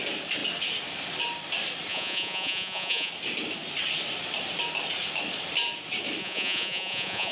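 Noodles stir-frying in a steel wok over a gas flame: continuous sizzling, with a metal ladle scraping and clinking against the wok.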